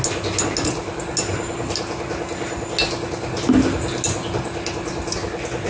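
Ghee melting in a hot stainless-steel pressure cooker, with faint scattered ticks and crackles over a steady low hum, and a single sharp knock about three and a half seconds in.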